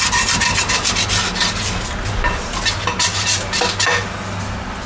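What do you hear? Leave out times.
Plastic spatula scraping a stuck spring roll wrapper off a nonstick frying pan in quick strokes.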